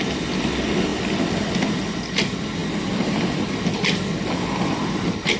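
Accurascale OO gauge model PCV cement tank wagons rolling along the track, a steady low rumble of wheels on rail. Three sharp clicks come about every one and a half seconds as the wheels cross the rail joints.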